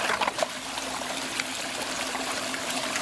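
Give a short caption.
Muddy water swirling in a whirlpool and draining down a hole: a steady rushing, trickling flow, with a faint steady hum underneath.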